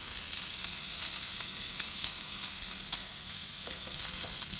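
Salmon skewers searing on a hot ridged grill pan set to high: a steady sizzle with small scattered crackles.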